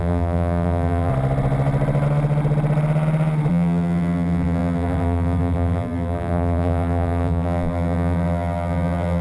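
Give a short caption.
Motorcycle engine running hard through a lap.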